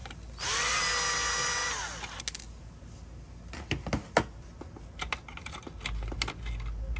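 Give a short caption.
Cordless power driver running in three short spells, each spinning up to a steady whine, as it backs screws out of a diecast model car's chassis. Light clicks and taps of small parts being handled come in between.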